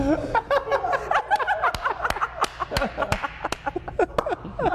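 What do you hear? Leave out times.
Several people laughing hard and unable to stop, in fits of snickering and chuckling with quick breathy bursts.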